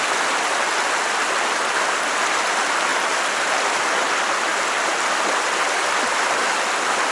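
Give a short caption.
Water of a small mountain stream rushing over rocks in a shallow riffle.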